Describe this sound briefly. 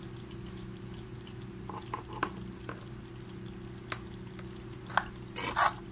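Live blue crabs moving in a plastic tub, their legs and claws knocking and scraping against the plastic and each other.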